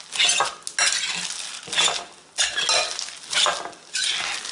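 Stainless-steel potato masher pushed repeatedly into a thick, moist cooked mixture in a ceramic bowl. About six mashing strokes, each a wet squash with the metal knocking and scraping against the bowl.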